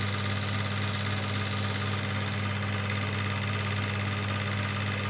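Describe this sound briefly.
Cine film projector running: a steady motor hum with a whirring hiss over it.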